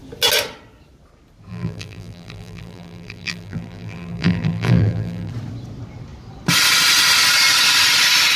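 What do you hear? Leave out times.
Pneumatic brake shoe riveting machine working: scattered light metallic clicks and a thud.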